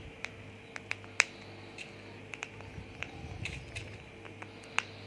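Cockatiel husking and pecking seeds from a plastic dish: faint, irregular sharp clicks, about a dozen, the loudest about a second in, over a faint steady hum.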